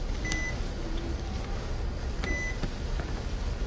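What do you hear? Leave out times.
Hospital monitor beeping.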